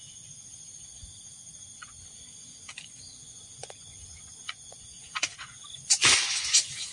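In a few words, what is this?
insects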